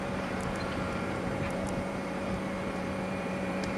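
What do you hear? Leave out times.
Steady machine drone.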